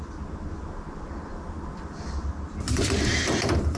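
A tight-fitting 3D-printed plastic part being forced by hand onto the end of a corrugated plastic hose. About three seconds in there is a second or so of plastic scraping and creaking as it is pushed on.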